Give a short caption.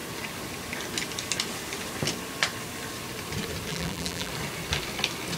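Model train running on the layout.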